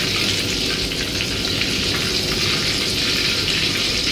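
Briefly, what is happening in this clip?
Tofu cubes deep-frying in hot oil in a wok, a steady sizzle.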